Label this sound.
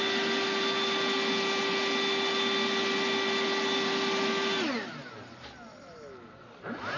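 leaf blower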